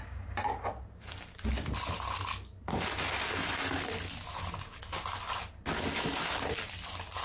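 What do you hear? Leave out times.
Crinkling and rustling in long stretches, as of a crinkly material being handled.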